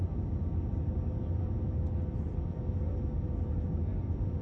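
Airbus A320 cabin noise on approach with flaps extended: a steady deep rumble of engines and rushing air, with a steady hum running through it.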